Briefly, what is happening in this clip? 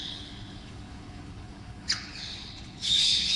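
Yellow-crowned Amazon parrot squawking: a few short, high calls.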